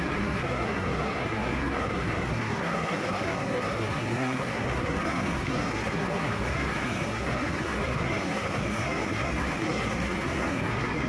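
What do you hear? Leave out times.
Metal lathe running steadily while its cutting tool turns down a metal bar: a continuous machine drone with a faint, slightly wavering whine.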